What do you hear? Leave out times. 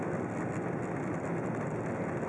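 Steady engine and airflow noise inside the cabin of a Boeing 737 moving along the ground, with the turbofans running evenly and a faint high whine.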